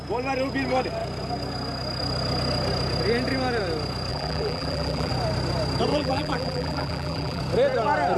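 Farmtrac 6055 tractor's diesel engine running steadily at idle, with onlookers' voices over it.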